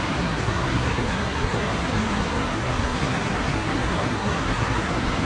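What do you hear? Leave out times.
Loud, steady rush of water pouring over a small weir into the river.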